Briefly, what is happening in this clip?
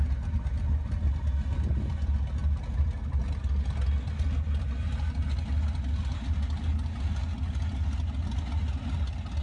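A 347 stroker small-block V8 in a 1967 Ford Mustang idling steadily, with a deep, even low end and no revving.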